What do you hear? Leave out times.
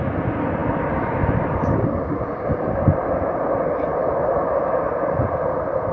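Airbus A320 airliner's jet engines heard from afar on final approach and landing.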